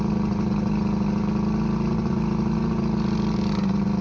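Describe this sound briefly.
1978 Johnson 115 hp V4 two-stroke outboard engine running steadily.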